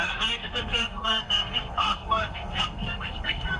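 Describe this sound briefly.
Steady rumble of a passenger coach running on the rails, heard from inside the moving train.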